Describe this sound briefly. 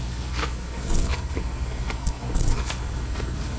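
Close-up eating sounds of a person chewing food, with a few short crinkly rustles over a steady low hum.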